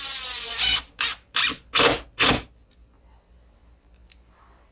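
Cordless drill-driver driving a screw into the CNC router bed to hold the workpiece down. It runs continuously for about a second, then gives four short trigger bursts as the screw is snugged tight, and stops under three seconds in.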